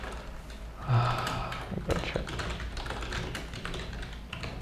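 Typing on a computer keyboard: a quick, uneven run of key clicks as a search query is entered. About a second in there is a brief, louder, low sound.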